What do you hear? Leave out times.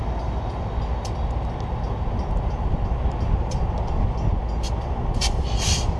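Two GE diesel locomotives, a U23B and a B23-7, each with a 12-cylinder 7FDL engine, running as they move slowly past with a third, shut-down locomotive in tow, wheels rolling on the rails.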